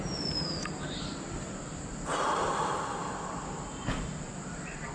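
Outdoor ambience: a steady background hum with a short falling whistle near the start, a brief loud burst of noise about two seconds in, and a sharp click about three and a half seconds in.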